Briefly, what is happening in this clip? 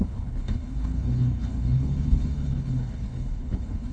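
Vehicle cab noise while driving: a low engine and tyre rumble that swells and eases several times.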